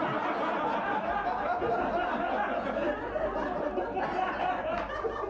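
A live audience laughing, many voices at once, in reaction to a joke's punchline.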